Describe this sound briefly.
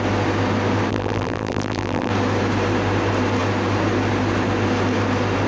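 Steady low mechanical hum with an even hiss over it, from a fan-driven kitchen machine running constantly.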